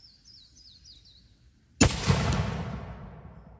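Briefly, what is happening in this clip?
Black powder cannon firing a lead cannonball.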